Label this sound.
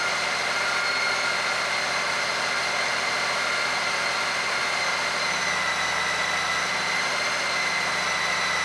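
motorcycle engine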